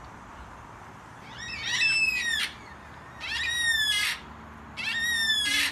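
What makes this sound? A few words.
cockatoo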